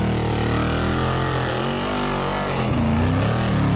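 Formula Offroad car's engine running flat out as it climbs a steep dirt hill. The pitch wavers throughout, dips about three seconds in, then climbs again.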